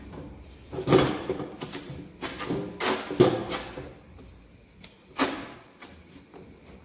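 Ball of soft semolina dough dabbed again and again onto a hot upturned copper pan to lay a thin dioul pastry sheet: a run of irregular slapping taps, thickest in the first half, with a last one about five and a half seconds in.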